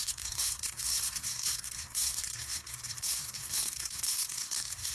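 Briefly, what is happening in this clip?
Plastic bead chain clattering as it is pulled by hand up out of an upright pipe.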